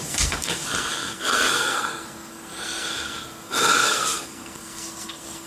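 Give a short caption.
A man breathing hard and snorting through his nose.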